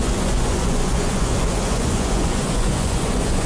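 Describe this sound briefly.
Shallow mountain stream rushing over rocks, with a small waterfall spilling into it: a steady rushing of water.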